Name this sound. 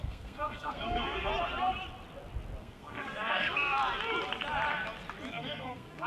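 shouting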